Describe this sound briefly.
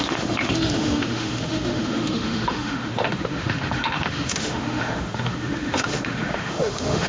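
Adélie penguin colony calling, with wavering, bleat-like calls over a steady background of distant calls. Sharp clicks and knocks are scattered through it.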